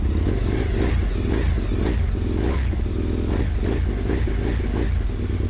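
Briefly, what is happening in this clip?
Aprilia 1000 cc V-twin motorcycle engine running on fast idle, freshly restarted after its flooded cylinders were cleared.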